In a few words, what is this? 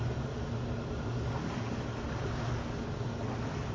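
cruise ship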